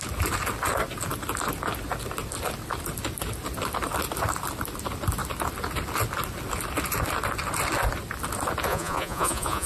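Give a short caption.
Guinea pigs chewing dry pellets: faint, rapid crunching and clicking as they eat from a bowl, with a few louder sharp clicks along the way.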